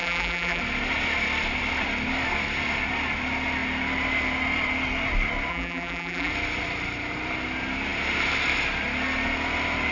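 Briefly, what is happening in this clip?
ATV engine running as the quad is ridden over sand and mud, its pitch rising and falling with the throttle. Two brief sharp knocks stand out along the way.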